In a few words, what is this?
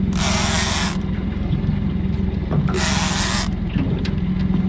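fishing reel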